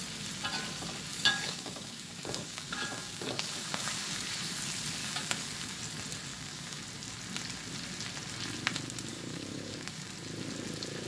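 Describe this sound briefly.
Green chillies and onion sizzling in an aluminium wok as they are stir-fried, with a metal spatula scraping and knocking against the pan.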